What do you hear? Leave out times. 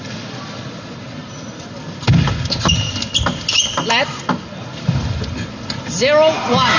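Arena crowd noise fades.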